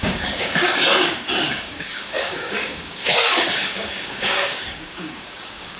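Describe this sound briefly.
Several coughs from people in a seated audience.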